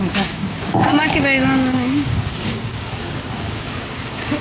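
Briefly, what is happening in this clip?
Mixed voices.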